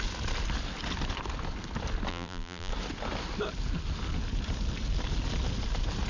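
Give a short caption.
Mountain bike riding over a muddy dirt trail, heard from a handlebar-mounted camera: heavy wind rumble on the microphone over tyre noise on dirt, with scattered clicks and rattles from the bike over bumps.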